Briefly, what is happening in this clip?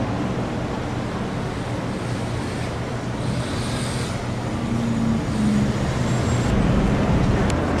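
Road traffic.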